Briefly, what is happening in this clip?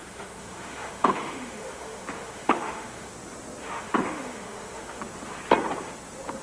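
Tennis ball struck back and forth by two players' rackets in a long baseline rally.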